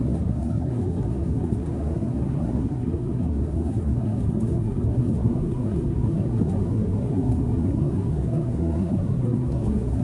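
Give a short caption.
Scania Interlink bus on the move: a steady low engine and road rumble.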